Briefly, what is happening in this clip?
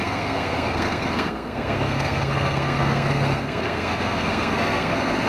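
Truck's diesel engine running steadily under road and tyre noise, heard from inside the cab.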